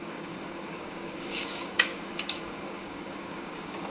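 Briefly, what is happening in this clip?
Sharp clicks and light knocks of a plastic mixer-grinder jar and its lid being handled, over a steady low hum.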